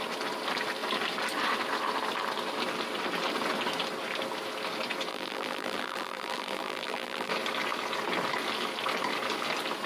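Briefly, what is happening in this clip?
A pan of chicken and vegetables in chili-paste sauce sizzling and bubbling on the heat, with a wooden spatula stirring through it, making small clicks and scrapes throughout.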